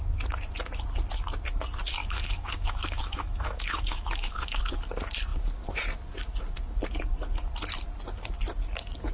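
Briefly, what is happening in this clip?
Close-miked biting and chewing of crispy food: a dense run of irregular crunches and small crackly clicks, with a steady low hum underneath.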